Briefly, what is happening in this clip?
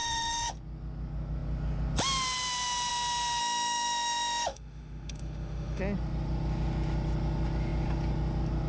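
Air ratchet with a 7 mm hex bit backing out the brake caliper bolts. It runs in four bursts of steady whine.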